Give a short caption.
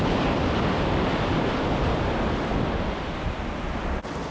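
Ocean surf washing and wind rushing, with wind buffeting the microphone.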